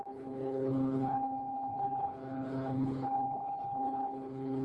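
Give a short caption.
Steady background hum.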